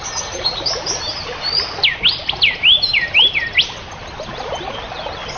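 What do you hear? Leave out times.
Wild songbirds singing.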